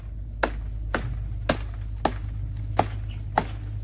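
Machete chopping into nipa palm frond stalks: seven sharp strokes, about two a second.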